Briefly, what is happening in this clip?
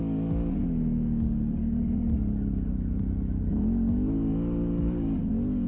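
ATV engine running under way, its pitch rising and falling over and over as the throttle is opened and eased off.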